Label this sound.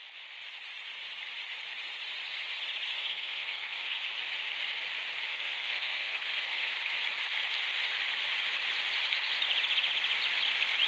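stream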